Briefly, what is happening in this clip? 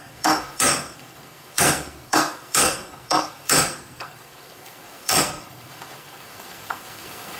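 Hammer blows on a steel punch driving the old wheel bearing's inner race off a Ford Festiva front hub.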